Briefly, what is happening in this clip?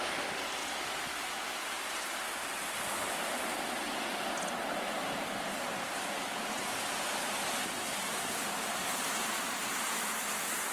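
Boeing 737-800's CFM56-7B turbofans at takeoff power as the jet rolls, lifts off and climbs away.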